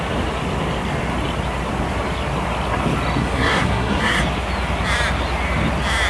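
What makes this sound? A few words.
crow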